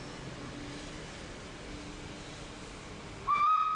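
Narrow-gauge steam tank locomotive: a steady hiss of steam, then its whistle starts suddenly about three and a half seconds in and holds one loud, steady note.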